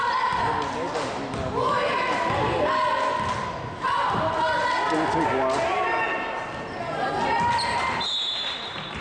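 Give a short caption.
Basketball game sounds in a gym: the ball bouncing on the court in repeated knocks, mixed with players' and spectators' voices echoing in the large hall.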